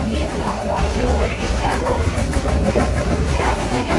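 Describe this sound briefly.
Coal-fired steam train running with a low, even rumble.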